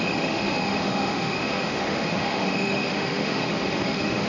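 Steady turbine whine and rush from a parked jet airliner at the stand: several high whining tones held over an even, constant noise.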